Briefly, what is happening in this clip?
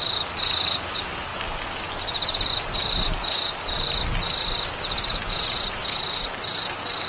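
Steady rain falling.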